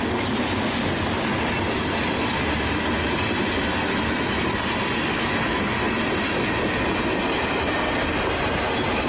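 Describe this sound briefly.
Freight cars of a manifest train (tank cars, boxcars and covered hoppers) rolling past close by: a steady, loud rumble and clatter of steel wheels on rail, with faint high ringing tones running through it.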